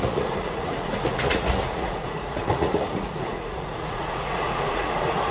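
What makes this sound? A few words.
train wheels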